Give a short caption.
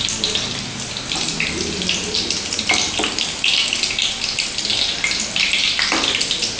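Egg-dipped fish cutlets deep-frying in hot oil in an aluminium kadai: a steady sizzle full of small crackles, with occasional clicks and scrapes of a perforated steel spoon moving them in the pan.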